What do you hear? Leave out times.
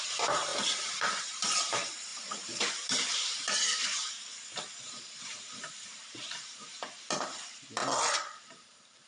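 Metal ladle scraping and clinking against an aluminium wok as carrot strips and ketchup are stirred, with the pan sizzling underneath.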